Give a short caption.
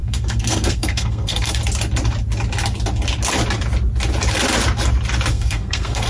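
Clear plastic bag crinkling and crackling as it is handled on a model airplane fuselage.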